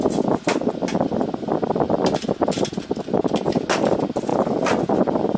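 Irregular clicks and taps of a solar street light's LED panel and aluminium housing being handled and fitted together, over a steady rushing background noise.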